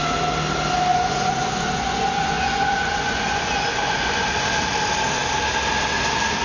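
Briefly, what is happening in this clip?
CRH1E high-speed electric multiple unit running past on the line, its traction motors whining in two clear tones that rise slowly in pitch as the train picks up speed, over steady wheel-on-rail rumble.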